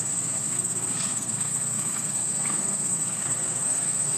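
Steady high-pitched insect chorus with a fine, even pulse, over a faint low rumble.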